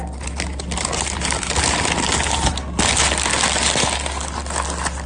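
Paper food wrapper crinkling and rustling as it is handled, growing denser about a second in, with a sharp crackle about three seconds in. A steady low hum underneath.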